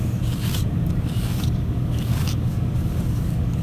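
Metal rib scraping across a damp clay slab in a series of short strokes, raking and smoothing the surface.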